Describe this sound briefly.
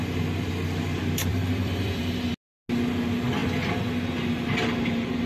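Excavator diesel engine running steadily, a continuous hum heard from inside the operator's cab.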